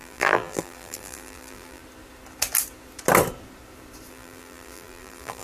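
Small side cutters snipping wire: two quick clusters of sharp clicks and snaps about three seconds apart, with a few faint clicks later on.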